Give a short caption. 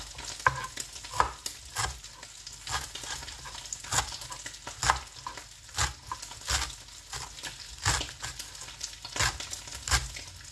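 Kitchen knife slicing kencur leaves on a plastic cutting board.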